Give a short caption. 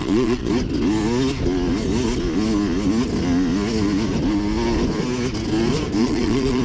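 Enduro dirt bike engine revving up and down with the throttle while riding over rough ground.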